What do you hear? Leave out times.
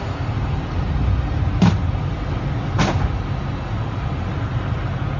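Parked vehicle's engine idling as a steady low rumble, with three sharp knocks in the latter part.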